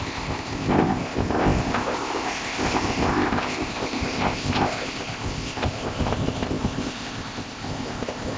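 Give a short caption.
Wind buffeting the microphone, with lake waves washing against shoreline rocks.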